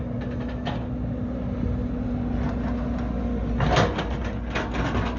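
Sumitomo S265 hydraulic excavator's diesel engine running steadily as its bucket digs wet mud from a ditch, with a few knocks from the bucket and boom, the loudest about three and a half seconds in.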